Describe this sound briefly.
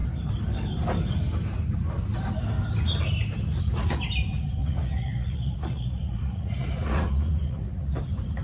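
Small birds chirping again and again over a steady low rumble, with a few faint clicks in between.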